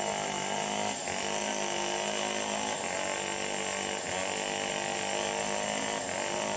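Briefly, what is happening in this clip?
A small engine running steadily.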